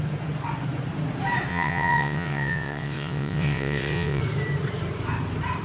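A rooster crowing, heard between about one and four and a half seconds in, over a steady low hum.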